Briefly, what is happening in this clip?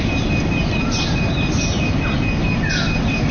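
Outdoor ambience.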